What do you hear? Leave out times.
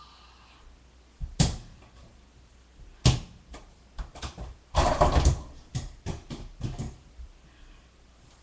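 Irregular sharp knocks and thumps.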